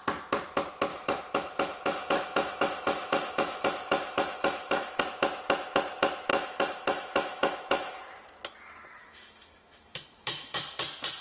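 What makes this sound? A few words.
hammer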